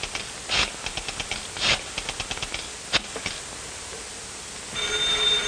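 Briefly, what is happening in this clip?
Candlestick telephone's rotary dial being dialled: groups of rapid, evenly spaced clicks.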